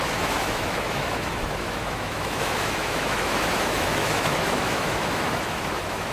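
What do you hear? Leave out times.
Surf breaking and wind noise on the microphone, with the low, steady drone of a large motor yacht's engines as it runs through rough waves.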